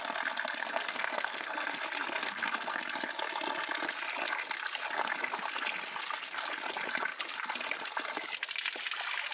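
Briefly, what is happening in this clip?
Water from a village tap spout pouring steadily onto a concrete basin while potatoes are rinsed by hand in a steel bowl, with occasional clinks of the bowl.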